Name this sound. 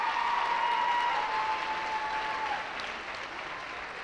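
applause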